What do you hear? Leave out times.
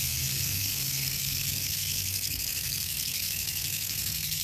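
Annax flipdot display panel scrolling text: many electromagnetically flipped discs make a continuous hissing clatter.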